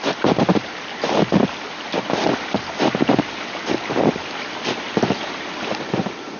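Steady rushing, wind-like noise with a dozen or so irregular short crackles and rustles. The crackles stop about six and a half seconds in, leaving only a steady hiss.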